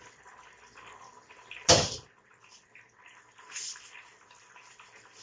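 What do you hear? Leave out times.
Mutton curry in oil and water bubbling and spitting in an open pressure cooker pot as its water is cooked off, with scattered small pops.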